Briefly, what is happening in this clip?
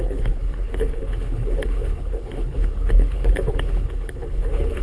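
Wind buffeting a GoPro in its housing, with small choppy waves lapping and slapping against a small boat's hull, giving a steady low rumble and scattered sharp clicks.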